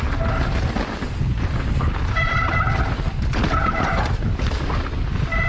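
Mountain bike descending a dirt trail: steady wind and tyre noise on the bike-mounted camera, rattling over roots and ruts. A high, ringing freehub buzz cuts in four short times as the rider coasts.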